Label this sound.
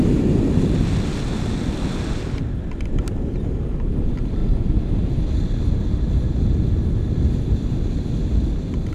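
wind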